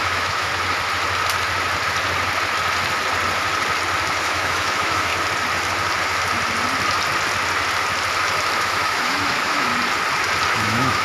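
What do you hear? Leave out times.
Heavy rain falling steadily on a wet paved street, an even, unbroken hiss of downpour. A thin steady tone runs beneath it.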